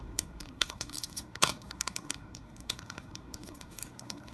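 Foil wrapper of a Pokémon TCG booster pack crinkling and tearing as it is worked open by hand. The crackles are sharp and irregular, loudest right at the start and again about one and a half seconds in.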